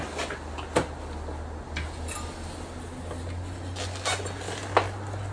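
A few sharp metallic clicks and small scrapes from a screwdriver levering a desoldered IPM module and its heatsink off a plasma TV's Y-sustain circuit board, over a low steady hum.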